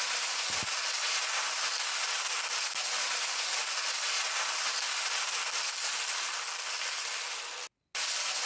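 Dosa batter sizzling on a hot flat pan, a steady hiss that cuts out for a moment near the end and then resumes.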